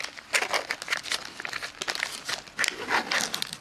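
Thin plastic film lid being peeled off a mochi ice cream tray and its plastic wrapping handled: a run of irregular crinkling crackles.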